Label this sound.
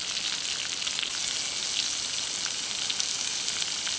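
frying food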